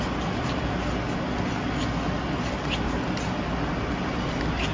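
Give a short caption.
Topps baseball trading cards being flipped through by hand, card stock sliding against card stock with faint, scattered flicks and clicks over a steady low room hum.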